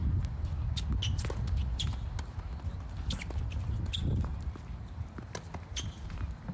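Tennis rally on a hard court: sharp, irregularly spaced pops of the ball off racket strings and bouncing on the court, over a steady low rumble.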